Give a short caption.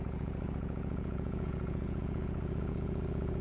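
Ducati Multistrada 1200S's L-twin engine running steadily while the bike is ridden.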